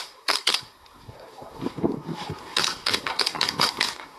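Custom Hi-capa gas blowback airsoft pistol firing as sharp snapping shots. There are three in the first second, then a fast string of about eight more starting just under three seconds in, and a last one near the end.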